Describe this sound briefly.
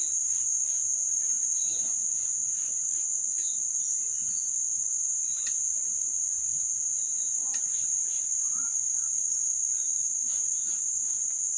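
Insects singing in one steady, unbroken high-pitched note.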